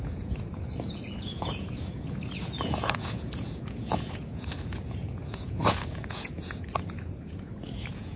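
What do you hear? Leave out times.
Boxer puppy chewing and biting on a pine cone: irregular crunches and short sharp snaps.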